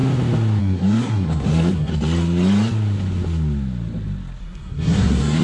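Suzuki Samurai 4x4's engine revving up and down again and again under load off-road. Near the end it eases off for about a second, then picks up again.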